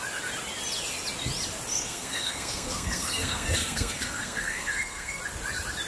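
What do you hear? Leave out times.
Many caged white-rumped shamas (murai batu) singing against each other in a songbird contest: a dense, continuous chorus of overlapping whistles, trills and chirps.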